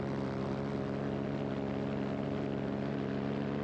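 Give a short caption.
Paramotor engine and propeller running steadily.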